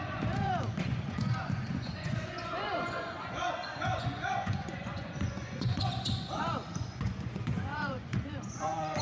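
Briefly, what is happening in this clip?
Basketball bouncing on a hardwood court amid overlapping shouts and chatter from players and spectators.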